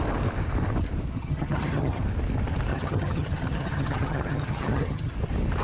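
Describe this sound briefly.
Wind buffeting the camera microphone over the rumble and rattle of a mountain bike rolling fast over loose dirt and gravel.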